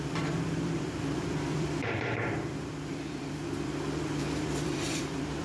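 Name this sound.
tile tapping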